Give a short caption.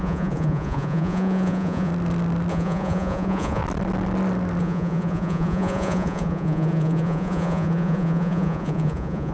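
Skoda Fabia race car's engine heard from inside the cabin, pulling under load.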